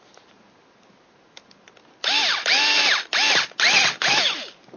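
Cordless electric screwdriver driving a terminal screw down on a plug end to clamp the wire, its motor running in four short bursts that each spin up and wind down, the first burst the longest.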